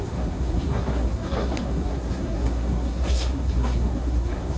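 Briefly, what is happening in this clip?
Eel livers being threaded by hand onto bamboo skewers: a few faint wet ticks and taps over a steady low rumble of background machinery.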